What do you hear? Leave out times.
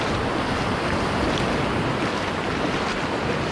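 Shallow surf washing in and out over sand, with wind buffeting the microphone as a steady rush.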